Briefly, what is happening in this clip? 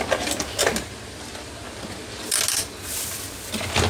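Box fan parts being handled: scattered small clicks and knocks of plastic and metal.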